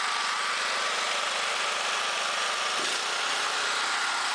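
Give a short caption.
Harbor Freight Predator 420cc (13 hp) single-cylinder four-stroke engine running steadily and smoothly.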